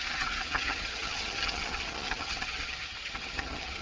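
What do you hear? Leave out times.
Mountain bike tyres rolling over packed snow: a continuous fine crackling hiss, with a low rumble underneath.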